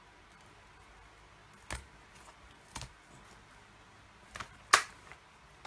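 A few short clicks and taps from handling rubber cling stamps and their clear plastic stamp case on the desk, the loudest about four and a half seconds in.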